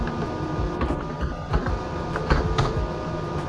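Computer keyboard keys being typed: a handful of separate keystrokes over a faint, steady background hum.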